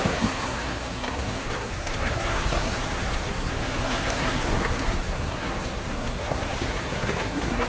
Jizanmilek, Koto island - Sound of the waves
Sound of the waves
Zoom H6 +Rode NT4
29 October 2014, 13:28